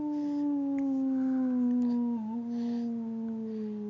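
A single long, howl-like 'ooo' call: one held note sliding slowly down in pitch, with a brief waver about halfway through.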